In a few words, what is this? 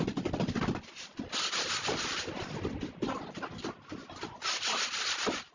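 screed scraping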